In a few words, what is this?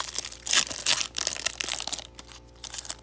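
foil wrapper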